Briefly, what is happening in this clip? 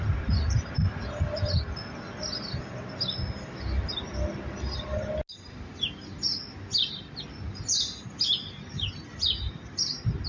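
Small birds chirping over and over.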